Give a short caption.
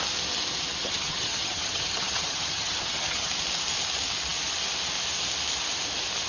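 Burger patty frying in a small pan on a Mini-Trangia spirit stove, a steady sizzle. A few light clicks come from small dishes being handled.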